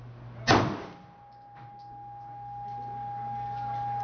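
Two 9mm pistol shots about three and a half seconds apart, each a sharp crack with a short echo. Between them a steady high tone holds and grows louder, over a low steady hum.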